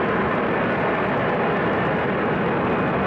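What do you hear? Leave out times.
F-35B Lightning II hovering in vertical-lift mode, its jet engine and lift fan making a loud, steady noise with faint whining tones over it.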